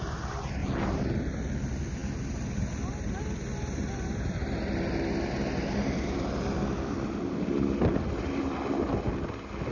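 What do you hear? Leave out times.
A steady engine drone with a rushing noise over it, and a faint voice in the background.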